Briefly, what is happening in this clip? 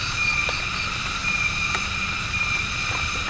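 Steady high-pitched chirring of forest insects, unbroken throughout.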